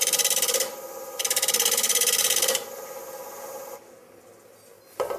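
Carbide-tipped lathe chisel cutting a spinning wooden bowl blank: two cuts of scraping with a rapid regular pulse, the first under a second, the second about a second and a half. A single knock near the end.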